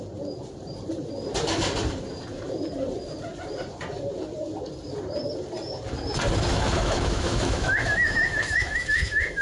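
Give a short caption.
Alföldi-Körösi tumbler pigeons cooing in a loft, a steady wavering murmur from several birds.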